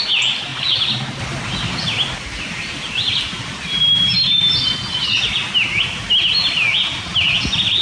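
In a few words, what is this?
water, birds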